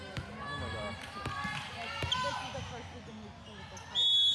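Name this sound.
referee whistle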